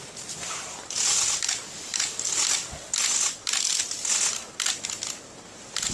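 Nylon parka fabric rustling close to the microphone in a string of short, irregular scratchy bursts. A low rumble joins near the end.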